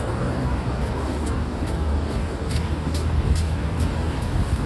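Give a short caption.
Steady city street traffic rumble.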